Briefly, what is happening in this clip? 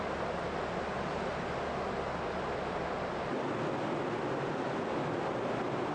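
Steady loud rush of wind and sea noise on a ferry's open deck.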